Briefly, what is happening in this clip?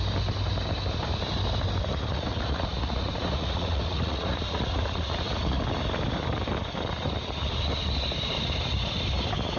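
Open-cockpit biplane in flight: the engine and propeller drone steadily, mixed with loud wind rushing over the cockpit and buffeting the microphone.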